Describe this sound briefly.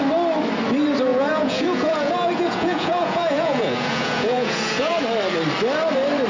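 An indistinct voice talking without a break, over the steady noise of race cars running laps on a short oval track.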